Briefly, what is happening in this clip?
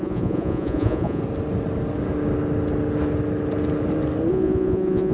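2018 Ford Raptor's 3.5-litre twin-turbo V6 exhaust, running through an SPD Trombone resonator delete and a Borla Atak muffler, heard from the back of the truck while driving.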